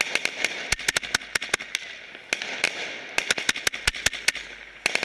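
Fireworks going off at close range: a rapid, irregular run of sharp bangs and crackles, several a second, over a steady hiss of spraying sparks.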